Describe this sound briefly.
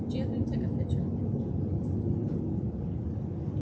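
Steady low rumble of greenhouse ventilation. Over it come light knocks and rustles as a woven twig basket is picked up and set down on a wooden board.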